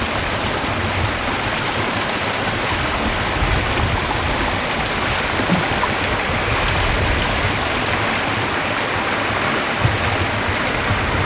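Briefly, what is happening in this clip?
Outdoor wind noise rushing over the microphone, with low buffeting thumps.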